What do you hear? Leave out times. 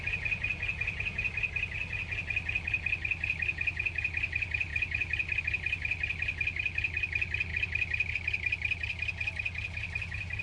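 A large truck engine idling close by, a steady low rapid pulsing. A steady high-pitched buzz runs over it throughout.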